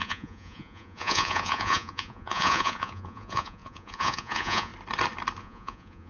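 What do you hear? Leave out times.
A few faint clicks.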